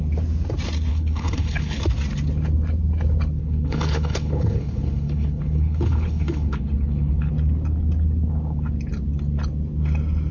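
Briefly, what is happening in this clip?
Close-up chewing of a Philly cheesesteak sandwich: wet mouth sounds and small crunches of the roll.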